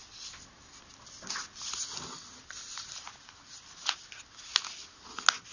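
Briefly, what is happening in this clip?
Sheet of copy paper being folded by hand into a paper airplane: irregular crisp rustling and crinkling as folds are made and pressed flat, with many short sharp clicks.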